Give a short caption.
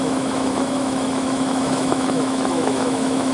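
Steam locomotive D51 498 standing with steam up: a steady hum under a constant hiss of leaking steam.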